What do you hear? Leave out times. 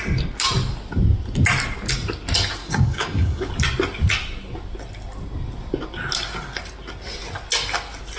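A person chewing a mouthful of pounded yam with soup and meat.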